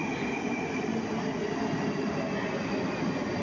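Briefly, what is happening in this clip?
Metro train arriving at a station platform and braking to a stop, its motor whine falling in pitch as it slows, with regular faint clicks from the wheels on the rails.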